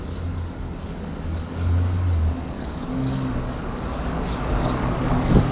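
Road traffic: a motor vehicle's engine running close by, a low hum whose pitch shifts as it goes, with a short knock near the end.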